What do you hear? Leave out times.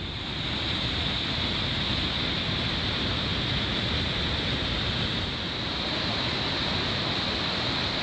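Maligne River whitewater rushing through rapids in a rock canyon, a steady noise of churning water.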